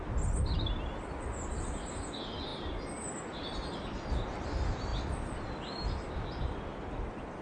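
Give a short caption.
Songbird singing high, thin, varied phrases and chirps, scattered short notes all the way through over a steady background hiss.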